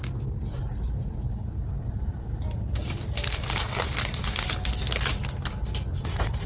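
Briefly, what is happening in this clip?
Candy wrappers and a chocolate bar's outer wrapper and foil being crinkled and torn open by hand. The crackling comes in two spells, with a quieter stretch between them.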